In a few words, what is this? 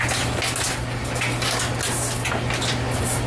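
clothes dryer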